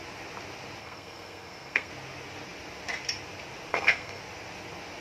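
Plastic lids clicking into place on the cups of a plastic popsicle mould: a few sharp clicks, one about two seconds in, a pair just after three seconds, and the loudest pair about four seconds in.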